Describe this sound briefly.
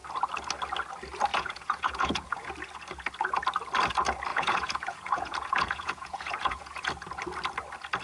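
Water splashing and rushing against the hull of a small sailboat under way, in many small irregular splashes, over a low rumble of wind on the microphone.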